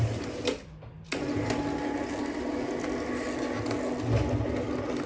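Tubular motor of an electric roller shutter running as the shutter is driven from its freshly wired switch: a steady hum that stops with a click a little over half a second in, starts again half a second later and runs until a click shortly before the end.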